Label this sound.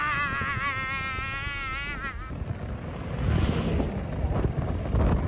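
laughter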